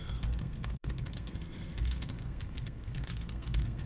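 Fast typing on a computer keyboard: a dense, uneven run of key clicks, with the sound cutting out for an instant about a second in.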